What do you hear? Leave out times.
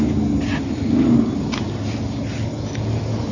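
Outdoor background: a steady, high-pitched insect drone over a low rumble, with a few faint clicks.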